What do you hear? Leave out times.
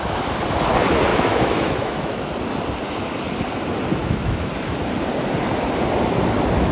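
Ocean surf on a sandy beach.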